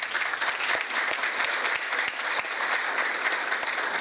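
Audience applauding: many hands clapping together in a dense, steady patter that dies away near the end.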